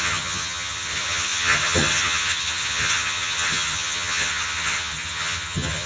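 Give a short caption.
Pre-cooked beef pieces sizzling in oil in a frying pan as the last of their water fries off, stirred by hand with a spatula that scrapes and knocks against the pan now and then.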